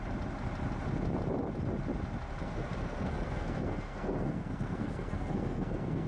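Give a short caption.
Dump truck's Caterpillar 3306 inline-six diesel running steadily while the raised dump bed comes down.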